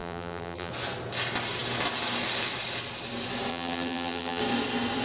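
Stick-welding arc crackling steadily as a tack weld is laid on a steel pipe joint, the machine set to about 95 amps; the arc strikes about a second in.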